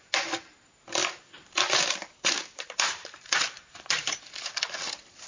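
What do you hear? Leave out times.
A machete or chopping knife striking and splitting a green bamboo pole.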